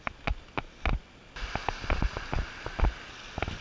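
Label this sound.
footsteps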